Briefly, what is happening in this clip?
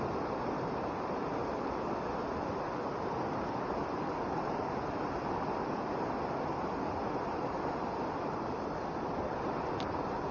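Fast-flowing mountain stream rushing steadily.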